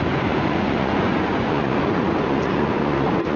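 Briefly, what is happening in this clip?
Steady roar of the Vøringsfossen waterfall plunging into its gorge.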